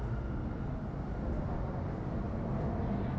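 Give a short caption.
Electric commuter train pulling out along the platform.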